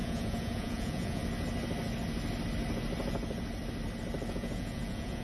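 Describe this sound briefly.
Helicopter engine and rotor noise heard from inside the cabin.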